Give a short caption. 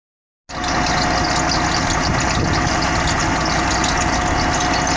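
A double-decker bus's rear-mounted diesel engine idling steadily.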